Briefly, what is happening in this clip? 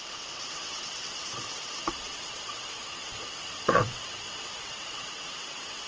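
Leather knife sheath being handled and rubbed with a cloth as mink oil is worked into it.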